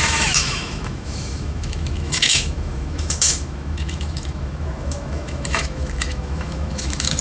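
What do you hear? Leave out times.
Bosch Go cordless screwdriver whining as it backs out screws.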